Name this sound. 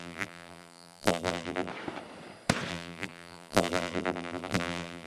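fireworks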